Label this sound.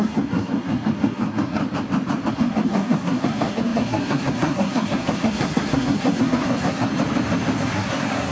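steam train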